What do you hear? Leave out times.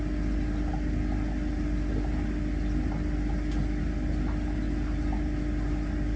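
Steady mechanical hum with one constant tone and an even hiss, like a fan or household appliance running, with faint scattered ticks.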